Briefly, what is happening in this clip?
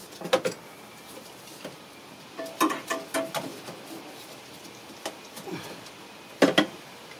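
Irregular metallic clinks, knocks and rattles of bolts, parts and hand tools being handled during engine teardown, with parts rattling in a metal biscuit tin. The clinks come in scattered clusters rather than a steady rhythm.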